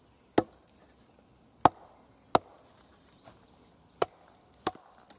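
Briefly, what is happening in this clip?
A wooden baton knocking on the spine of a Cold Steel Recon Scout knife, driving the blade down through a log to split it: sharp, irregular knocks, some in quick runs, with pauses between.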